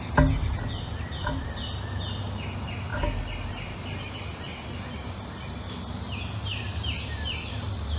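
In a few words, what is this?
songbird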